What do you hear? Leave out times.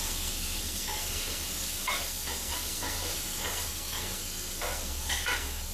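Metal spatula scraping and tapping in a frying pan, stirring diced Spam, kidney beans and black olives as they sizzle. A low steady hum runs underneath.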